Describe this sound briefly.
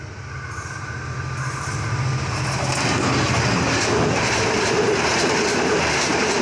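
Passenger train passing close by, its wheels clattering over the rails.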